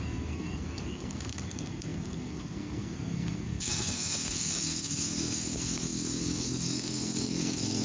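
Marinated lamb laid into a hot oiled frying pan, starting a loud, steady sizzle that begins suddenly about three and a half seconds in. Before that there is only a low rumble and a few light clicks.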